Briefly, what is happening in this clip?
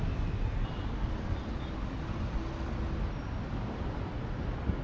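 Steady, loud low rumble of vehicle noise, with a few brief faint tones over it.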